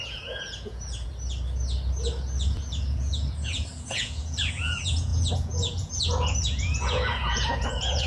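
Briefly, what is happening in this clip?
Wild birds chirping.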